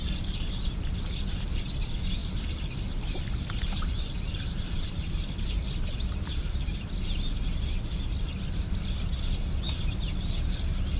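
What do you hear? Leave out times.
Outdoor ambience: a steady low rumble under faint, high-pitched bird chirps.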